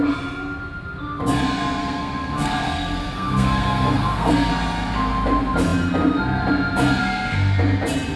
Fuxinggang Station, Taipei - Traditional Ceremony
In the MRT exit, Traditional Taiwanese opera ceremony is being held, Binaural recordings, Zoom H6+ Soundman OKM II
Taipei City, Taiwan, 15 November 2013